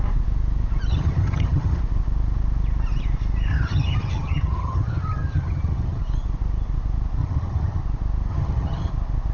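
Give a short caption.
Wind rumbling on the microphone.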